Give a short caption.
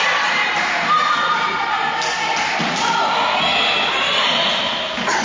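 A soccer ball being kicked and bouncing on a gym's hardwood floor, with repeated thuds ringing in the large hall, over the steady chatter and calls of children and spectators.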